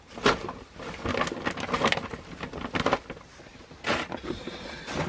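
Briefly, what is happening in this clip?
Scraping and scuffing of someone crawling over dirt and loose stones in a crawlspace, with irregular knocks and clatters throughout.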